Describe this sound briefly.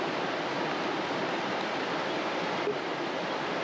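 Steady rush of river rapids.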